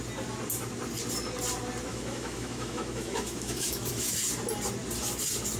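A dog panting and sniffing right at the microphone: a string of short, irregular hissy breaths, the loudest about four seconds in.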